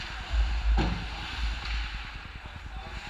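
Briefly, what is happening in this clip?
Ice hockey skates scraping and carving the ice in repeated swelling surges.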